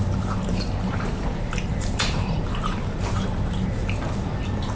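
Close-up eating sounds of someone biting and chewing a sauced chicken wing: small wet clicks and smacks, with one sharper click about two seconds in. A steady low hum runs underneath.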